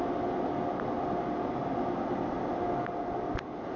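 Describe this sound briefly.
Ceiling exhaust fan running: a steady rushing hum with a faint held tone.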